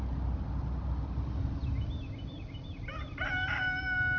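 A rooster crowing: a few short clucking notes about two seconds in, then one long crow that begins just past three seconds.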